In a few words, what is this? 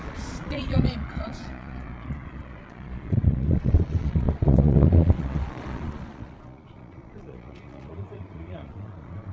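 voices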